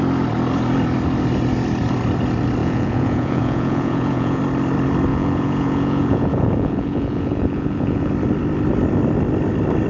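Vehicle engine running at a steady speed over road rumble. About two-thirds of the way through the steady engine note drops out, leaving a rougher rumble.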